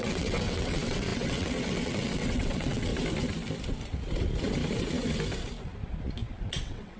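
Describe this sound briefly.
Sewing machine running fast, its needle stitching through fabric in a rapid steady chatter.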